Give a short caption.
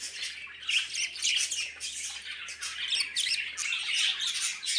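A flock of budgerigars chattering continuously, many birds chirping and warbling over one another at once.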